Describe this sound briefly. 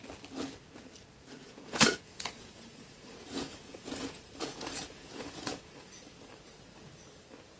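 Close-up crunching of Pringles potato chips being chewed, in a run of short crackly bites.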